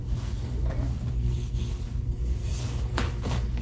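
A grooming comb drawn through a Yorkshire Terrier's long silky coat: soft rustling strokes, with two sharper ones near the end, over a low steady hum.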